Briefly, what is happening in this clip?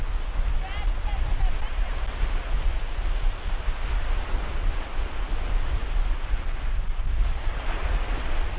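Wind-driven waves breaking along a lake shore.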